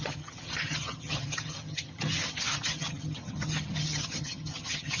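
Paper towel rubbing and crinkling as a photocopier fuser roller is wiped down by hand, in quick irregular scrubbing strokes.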